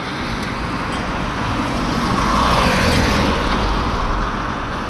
Soundscapes > Urban
car sound
passing, tires